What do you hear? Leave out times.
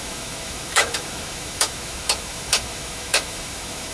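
Rotary selector switch on an AWA F242A distortion and noise meter being turned by hand: six sharp detent clicks, irregularly spaced, the first two the loudest, as the meter's frequency range is stepped to 2 kHz.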